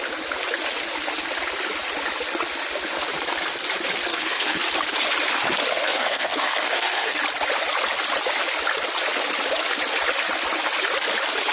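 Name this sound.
stream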